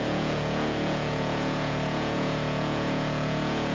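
Earthquake electric dump-body vibrator bolted to a steel dump truck body, running with a loud, steady hum, then switched off near the end and dying away.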